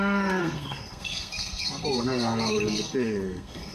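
A calf mooing twice in long, steady calls. The first is already sounding and ends about a second in; the second starts about two seconds in and lasts about a second and a half.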